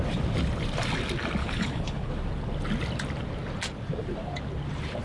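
Wind and choppy water lapping against a small boat's hull, with scattered small splashes and clicks as a fish is reeled up alongside; a sharp tick stands out about three and a half seconds in.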